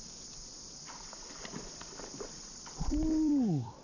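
Cicadas buzzing in a steady high-pitched chorus, with a few light clicks. Near the end a man's voice gives one short exclamation that falls in pitch.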